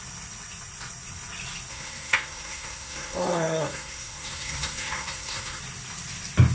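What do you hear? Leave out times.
Water running steadily from a hand shower into a bathtub as a dog is washed.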